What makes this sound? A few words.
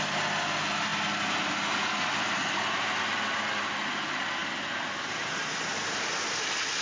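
tractor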